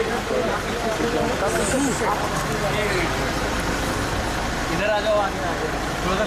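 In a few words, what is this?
car horn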